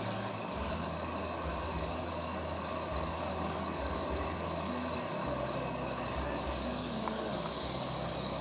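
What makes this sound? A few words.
camping stove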